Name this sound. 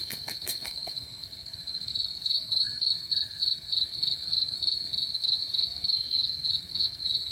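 insect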